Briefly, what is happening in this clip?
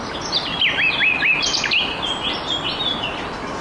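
Indian ringneck (rose-ringed) parakeets calling.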